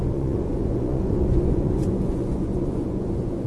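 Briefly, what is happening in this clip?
Steady low road and tyre rumble inside the cabin of a Lexus RX 450h cruising at speed.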